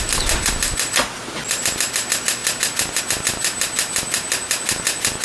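Stun gun's 100,000-volt sparks snapping across the electrodes inside an experimental igniter chamber, a rapid even train of sharp cracks at about eight a second with a short break about half a second in. A faint high-pitched whine runs beneath the snaps.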